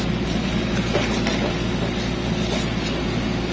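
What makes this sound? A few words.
machine hum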